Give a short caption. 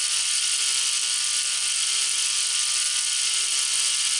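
K'nex battery motor and plastic gear train running steadily, a continuous high-pitched whir as they drive the spinning chair swing ride.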